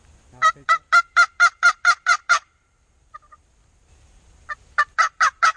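Turkey yelping: a run of about eight loud yelps about four a second, a short pause, then a second run of about ten.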